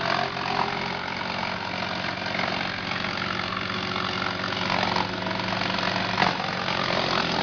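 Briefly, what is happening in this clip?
40 hp drum wood chipper with its diesel engine running while a log is fed in and cut into chips: dense wood-cutting noise over the steady engine.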